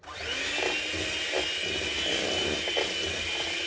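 Electric hand mixer switched on and running steadily with a high whine, its whisk beaters mixing cookie batter in a stainless steel bowl.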